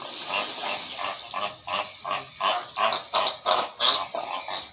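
Cape fur seal barking in a rapid run of harsh calls, about three a second, growing louder through the middle and fading near the end.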